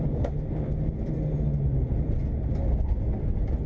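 Rally car engine running hard at a steady pitch, heard from inside the cabin over heavy road rumble, with a few sharp knocks from the rough road surface, the loudest about half a second in.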